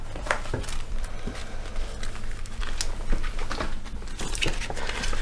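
Soft rustling and crinkling with many small clicks, as something is handled in the hands, over a steady low room hum.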